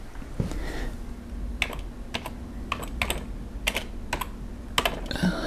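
Typing on a computer keyboard: about a dozen separate keystrokes at an uneven pace, entering a Terminal command.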